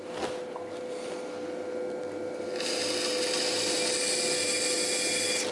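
An electric pottery wheel hums steadily at one pitch while a small wooden stick trims excess clay from the base of a spinning stoneware bowl. The clay is gritty and heavily grogged. About halfway through, the trimming becomes a loud, hissing scrape that stops abruptly near the end.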